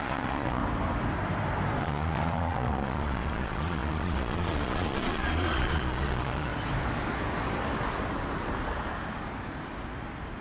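Road traffic on a busy street: cars passing close by, loudest about two and five seconds in, then fading away near the end.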